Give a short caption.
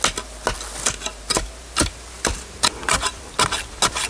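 A wooden stick tamping earth around a bamboo fence post.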